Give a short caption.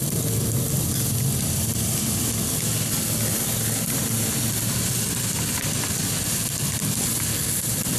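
Hamaguri clams sizzling on a wire grill over campfire embers as their juices boil against the hot shells, with scattered crackles from the fire.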